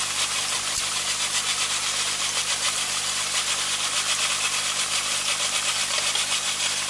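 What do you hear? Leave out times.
Inshore lifeboat's outboard engine idling steadily with a hiss, and three sharp clicks spread through.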